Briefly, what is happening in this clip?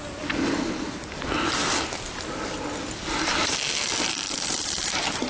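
A flying insect buzzing close by, its pitch wavering.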